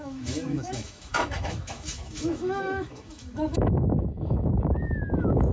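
Untranscribed voices and a few sharp clinks, then after a sudden change about three and a half seconds in, wind rushing on the microphone and one short, high whine falling in pitch from a young puppy.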